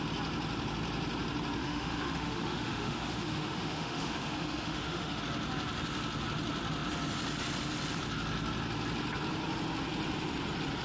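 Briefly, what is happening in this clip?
JCB 3DX backhoe loader's diesel engine running steadily while the backhoe arm digs.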